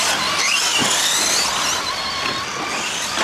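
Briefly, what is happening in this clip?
Several 1/10-scale electric 2WD short course RC trucks racing, their motors whining in overlapping glides that rise and fall in pitch with the throttle. Occasional sharp knocks come through as well.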